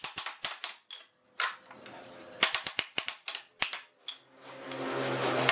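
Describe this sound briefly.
Woodworking sounds.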